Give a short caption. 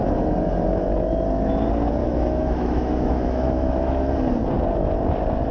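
Sport motorcycle engines revving among parked bikes. After a brief gap, a Kawasaki Ninja's engine runs steadily as it is ridden, its note rising and falling with the throttle.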